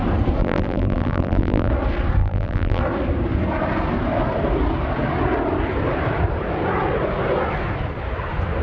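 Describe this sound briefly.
Mitsubishi F-15J Eagle's twin turbofan engines at display power as the jet passes.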